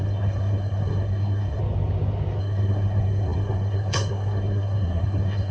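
Steady low hum in a small room, with a single short click about three and a half seconds in.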